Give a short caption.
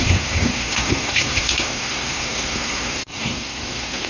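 Pot roast simmering in its juices in an enamel roasting pan.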